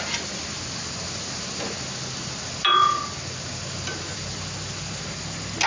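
A single sharp metallic clink that rings briefly, about three seconds in: a hex key striking the steel blade-guide roller bracket of a Wood-Mizer LT15 sawmill during a height adjustment. A few faint ticks of the key on the metal come before and after it.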